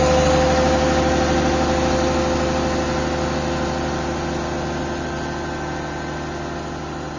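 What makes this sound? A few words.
diesel engine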